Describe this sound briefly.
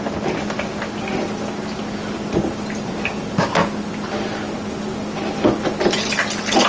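Water dripping and trickling out of a loosened PVC sink-drain P-trap into a bowl: the standing water backed up behind the clog draining out.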